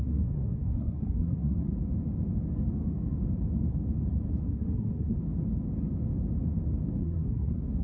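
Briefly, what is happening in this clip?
Airliner cabin noise in the climb after takeoff, heard from a window seat over the wing of an Airbus A320-family jet: a steady low rush of jet engines and airflow with faint steady hums.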